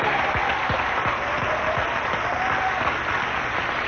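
Studio audience applauding, a steady spread of clapping that holds at an even level throughout.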